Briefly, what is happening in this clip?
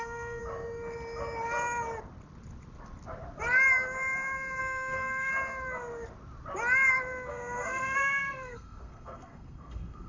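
Domestic cats yowling in a territorial standoff: four long, drawn-out calls. The first is the loudest and slides down in pitch.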